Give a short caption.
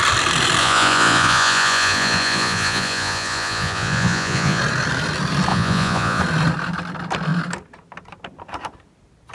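Model train locomotive's electric motor whirring and its wheels running steadily along the track.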